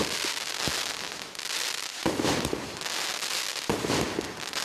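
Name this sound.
firework cake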